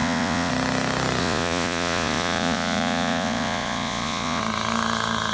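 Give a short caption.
Duramax 6.6-litre V8 turbodiesel pickup pulling a weight-transfer sled at full throttle.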